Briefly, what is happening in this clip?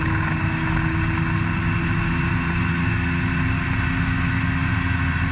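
Open-wheel race car engine heard from onboard at full racing pace.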